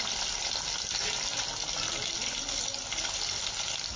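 Sliced onions and cumin seeds sizzling steadily in hot oil in an aluminium pot, a continuous crackling hiss.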